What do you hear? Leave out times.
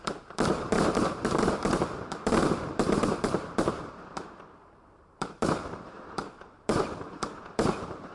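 A 108-shot consumer fireworks cake (Penalty) firing.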